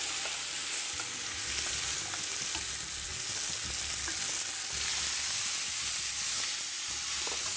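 Chopped beef sizzling hard in very hot bacon fat in a cast-iron cauldron as it is tipped in and stirred with a spatula: a dense, steady frying hiss with scraping of the spatula against the pot.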